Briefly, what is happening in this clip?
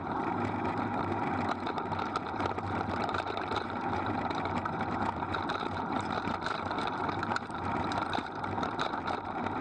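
Training rig pulled by two running sled dogs rolling fast over a leaf-covered dirt trail: a steady, loud rolling rumble with scattered small clicks.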